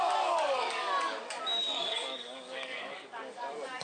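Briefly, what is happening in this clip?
Football players and spectators shouting over one another on the pitch.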